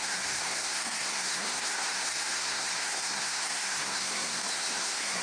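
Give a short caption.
Tiered mushroom-shaped fountain running, water falling off the rims of its caps in a curtain and splashing onto the bowl below: a steady, even splashing.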